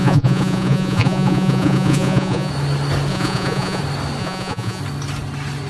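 A steady low hum under a hiss of background noise, with a few brief dropouts.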